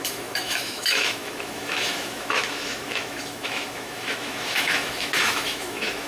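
A handful of light clinks of a spoon against a breakfast bowl, spaced a second or more apart, the sharpest near the end, with quiet handling between.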